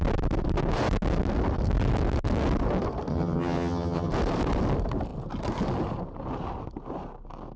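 A loud rushing noise that sets in abruptly just after the start and fades away over the last few seconds.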